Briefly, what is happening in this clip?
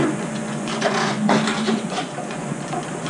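Irregular small plastic clicks, taps and creaks from prying with a screwdriver at a stubborn retaining tab inside an Audi S4 B7 headlight housing.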